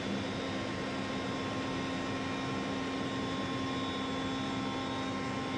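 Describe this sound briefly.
Flatbed CNC cutter's router spindle milling 10 mm Poly plag board.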